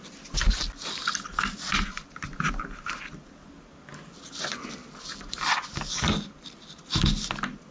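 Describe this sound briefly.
Handling noise from small LiPo battery packs and their plastic plug leads being unplugged and picked up: irregular clicks and rustling.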